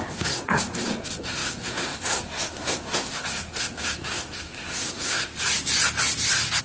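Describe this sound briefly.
A bristle paint brush swept back and forth over a gypsum cornice corner joint, smoothing the wet joint compound.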